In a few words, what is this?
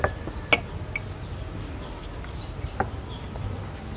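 kitchen containers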